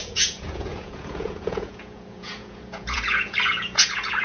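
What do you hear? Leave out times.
Several budgerigars chattering and warbling together: a dense run of chirps, squawks and sharp clicks.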